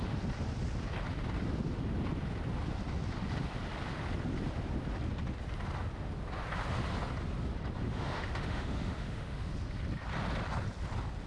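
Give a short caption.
Wind rushing over the microphone of a skier going fast downhill, a steady low rumble.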